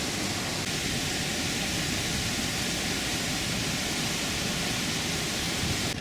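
Steady hiss of outdoor background noise, changing suddenly to a quieter background near the end.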